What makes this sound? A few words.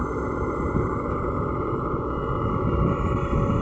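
excavator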